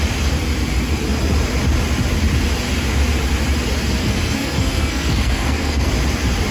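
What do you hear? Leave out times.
Handheld hair dryer blowing steadily: a continuous rushing of air over a low motor hum.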